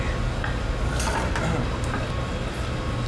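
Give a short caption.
Steady low hum of studio equipment, with a few faint clicks of metal tools on glass and pipe, and faint voices in the background.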